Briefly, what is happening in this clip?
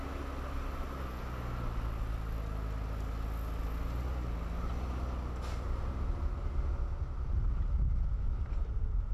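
Heavy diesel machinery running on an earthworks site: a hydraulic excavator and a loaded Scania dump truck.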